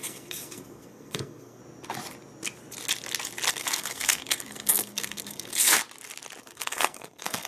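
Foil Yu-Gi-Oh Magic Ruler booster pack crinkling and tearing as it is pulled open by hand: a quick run of sharp crackles, loudest about halfway through, that dies away shortly before the end.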